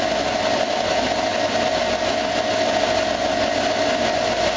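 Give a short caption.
CNC lathe running.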